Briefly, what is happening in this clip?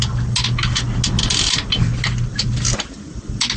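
Craftsman click-type torque wrench ratcheting in quick, irregular clicks as main bearing cap bolts are drawn up to 55 ft-lb, over a steady low hum.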